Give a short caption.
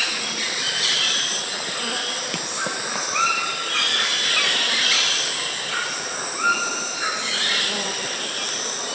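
Tropical rainforest ambience.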